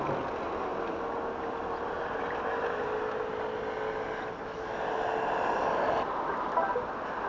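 Riding noise on a Gogoro electric scooter in city traffic: a steady rush of wind and road noise, with a thin steady whine.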